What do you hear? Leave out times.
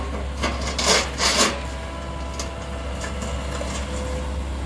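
Komatsu PC138US-10 hydraulic excavator running with its diesel engine under steady load while the boom, arm and bucket move and the upper structure swings.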